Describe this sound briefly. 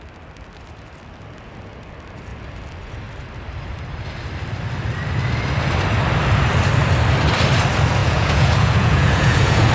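Three-engined McDonnell Douglas MD-11 jet airliner just after touchdown on a wet runway.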